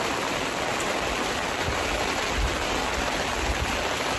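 Steady rain falling on and around a canopy tent, an even hiss of drops with a few low thuds about midway.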